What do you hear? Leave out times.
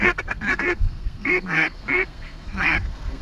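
Huge flocks of ducks and geese calling overhead: a dense, unbroken chorus of quacks and honks.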